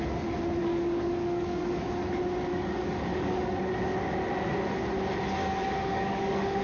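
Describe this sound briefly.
Traction motors of a CPTM Série 4400 electric multiple unit whining, the pitch rising steadily as the train picks up speed, over the steady running noise of the wheels on the rails.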